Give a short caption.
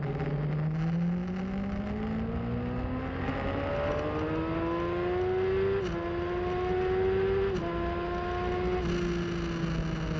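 2004 Yamaha R1's inline-four engine at race pace, heard from an onboard camera.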